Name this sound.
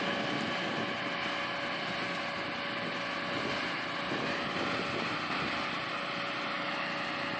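machinery engine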